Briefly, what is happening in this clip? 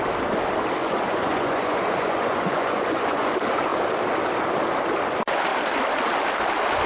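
Shallow river rushing over stones in a steady stream. Its level steps up and down several times.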